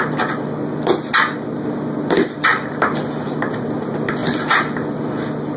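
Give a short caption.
Kitchen knife chopping the root ends off green onions, the blade knocking down onto a plastic cutting board: about a dozen crisp chops at uneven spacing, often in quick pairs.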